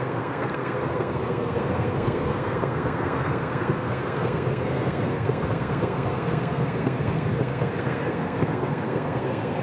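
Loaded aggregate hopper wagons of a freight train rolling past on the rails, a steady loud noise of wheels on track. It cuts off abruptly near the end.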